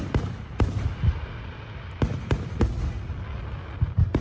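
Aerial fireworks shells bursting overhead: sharp bangs in quick groups of two or three, about eight in all, over a low rolling rumble of echoing reports.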